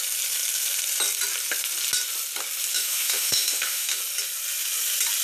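Chopped onions and slit green chillies frying in oil and ghee in a pressure cooker, with a steady sizzle. They are being stirred, and the utensil knocks and scrapes against the pot several times, most sharply about two and a half and nearly three and a half seconds in.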